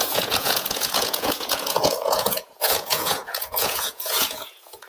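Paper crinkling and rustling as hands rummage inside a McDonald's paper takeout bag, handling the paper-wrapped food, with a brief pause about halfway and the rustling dying away near the end.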